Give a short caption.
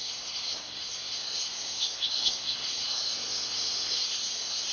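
Steady shrill insect chorus.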